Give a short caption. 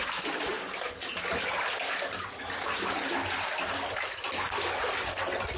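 Wellington boots wading through deep water, sloshing and splashing with each stride.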